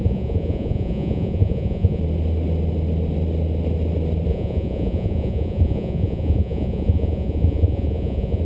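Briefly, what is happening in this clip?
Cessna 152's four-cylinder Lycoming O-235 engine and propeller running steadily in flight, a constant low drone heard inside the cockpit.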